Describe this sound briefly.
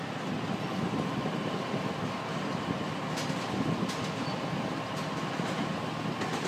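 Miniature railway locomotive running steadily along the track: engine noise mixed with the rumble of its wheels on the rails.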